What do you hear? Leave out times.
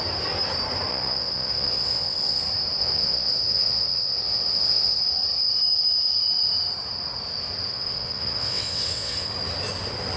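Flanged steel wheels of a passing intermodal freight train squealing steadily against the rail on a curve: one high, held squeal over the low rumble of the cars.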